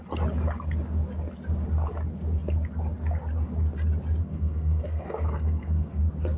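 Seawater sloshing and gurgling against the pilings, over a steady low rumble.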